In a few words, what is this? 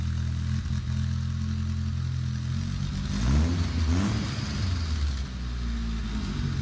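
car engine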